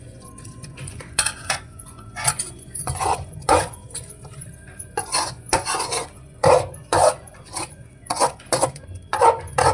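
A steel ladle scraping and knocking against a steel wok while stirring a thick beetroot stir-fry, in repeated irregular strokes about one or two a second.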